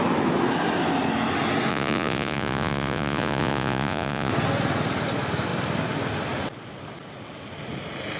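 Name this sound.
engine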